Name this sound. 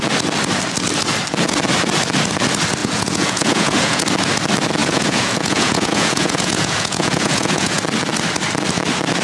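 fireworks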